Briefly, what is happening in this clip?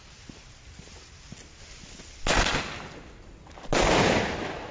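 Ground firework with a fuse hissing faintly after being lit.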